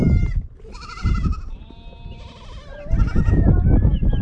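A penned flock of sheep and goats bleating, several calls one after another and overlapping, some long and wavering. A heavy low rumble comes in about three seconds in.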